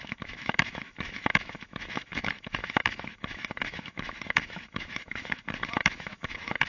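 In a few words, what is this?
footsteps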